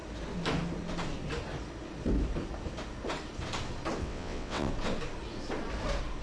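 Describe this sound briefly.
Scattered knocks and clatter in a classroom as the lesson breaks up.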